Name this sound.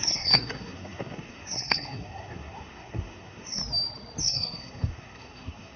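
bird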